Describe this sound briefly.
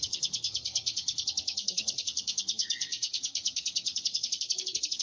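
Hill prinia (ciblek gunung) singing in the fast, buzzing 'konslet' style: a continuous high-pitched rapid chatter with no pause.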